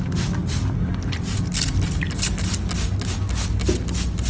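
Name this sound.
spray bottle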